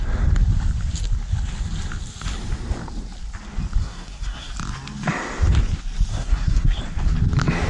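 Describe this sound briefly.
Dromedary camels moving about close by.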